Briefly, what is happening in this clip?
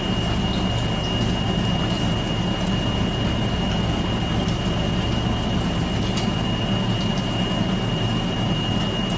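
An egg frying in a pan on a stovetop: a steady hiss and hum through the whole stretch, with a thin steady high whine over it and a few light clicks from a utensil in the pan.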